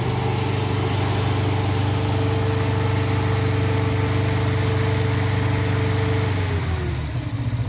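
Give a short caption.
Ford 1.6-litre four-cylinder engine with a Holley Sniper EFI throttle body idling steadily.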